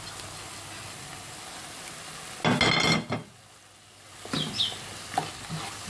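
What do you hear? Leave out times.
Diced onion, squash and peppers sizzling in a stainless steel pan with olive oil and a little water.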